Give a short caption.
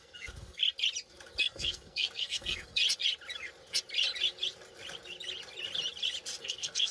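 A breeding colony of budgerigars chattering and warbling, a dense stream of rapid chirps and squawks, the courtship chatter of budgies.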